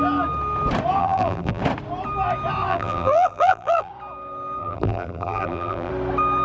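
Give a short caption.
Car engine revving hard and held at high revs while its wheels spin in loose dirt, the note shifting as the throttle changes; the car is stuck and straining to get out.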